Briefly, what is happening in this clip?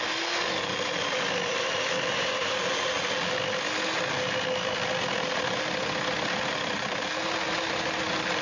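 WORX WG305 14-inch corded electric chainsaw cutting through a dry log: a steady motor whine that wavers as the chain bites, over the rasp of the chain in the wood.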